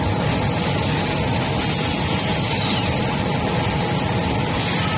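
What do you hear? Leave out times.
Plastic conduit pipe belling machine running: a steady machine hum with a few steady whining tones. Several times it is broken by short bursts of hissing air with a squeaky gliding whistle, as its pneumatic cylinders vent.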